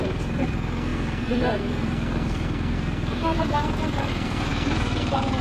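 Motorcycle engine running steadily at low speed on a rough dirt track, with snatches of a voice over it.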